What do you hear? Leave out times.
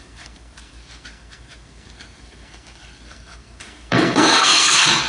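A wooden-bodied hand plane taking about ten full-length strokes along a white oak strip, each a loud shearing rasp that starts sharply and tails off.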